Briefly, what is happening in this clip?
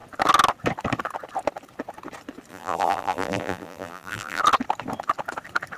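Slate pencils being bitten and chewed: a run of sharp crunches and snaps at an irregular pace.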